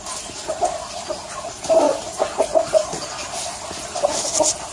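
Muscovy ducks giving short clucking calls, a quick run of them about two to three seconds in, with scattered small clicks and rustles between them.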